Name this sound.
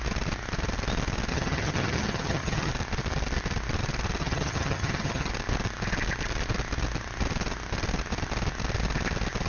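ambient noise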